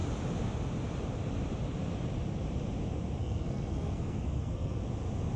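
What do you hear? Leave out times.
Ocean surf washing on a beach, with wind buffeting the microphone.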